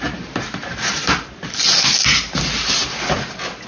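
Cardboard comic mailer sealed with blue painter's tape being handled and worked open: rustling and scraping of cardboard and tape, with a sharp click a little over a second in and a louder hissing scrape about two seconds in.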